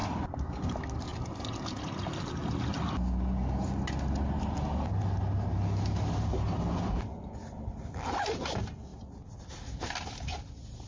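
Water sloshing in a plastic hydration bladder as it is handled and stuffed into a backpack, with rustling and clicks from the pack. A low steady hum from about three to seven seconds in.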